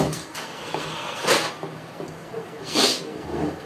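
A hard plastic camera case being handled on a tabletop: a knock right at the start, then a few short rubbing and shuffling sounds as it is pushed and turned over.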